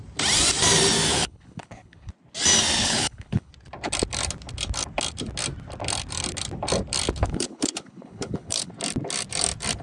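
A cordless drill drives a self-tapping screw into the truck bed's sheet-metal wall in two short runs. About three seconds in, a hand ratchet takes over, clicking rapidly and steadily as the screw is snugged down.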